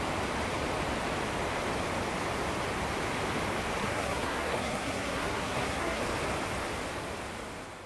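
Shallow, stony mountain river flowing over gravel and riffles, a steady rushing of water that fades out near the end.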